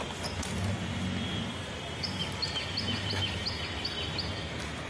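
A small bird chirping a quick run of about eight short, high notes in the middle, over steady outdoor background noise. A single sharp click about half a second in.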